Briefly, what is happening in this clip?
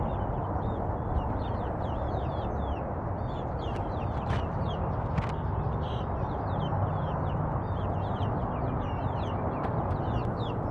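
Backyard hens clucking, with many short high chirps of small birds throughout, over a steady rushing background noise.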